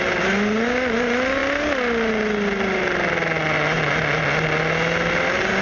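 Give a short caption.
A Tamiya radio-controlled buggy's motor and drivetrain whining, the pitch rising and falling as the throttle changes.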